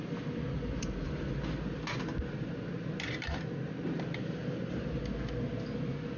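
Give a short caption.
A steady hum of the serving stall's surroundings, with a few sharp clinks of a metal ladle, pot and ceramic bowls being handled.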